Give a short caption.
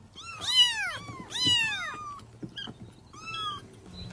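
Kitten meowing over and over.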